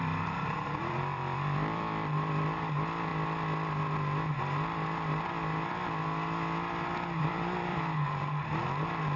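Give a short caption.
Winged sprint car's engine running hard on a dirt oval, recorded on board.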